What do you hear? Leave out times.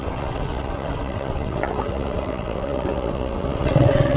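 Motorcycle engine running under way, its note drifting slowly up and down with speed.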